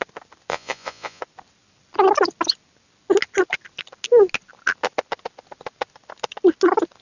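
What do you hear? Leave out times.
Close-up mouth crunching as rough white crumbly chunks are bitten and chewed: a dense run of small crisp crackles.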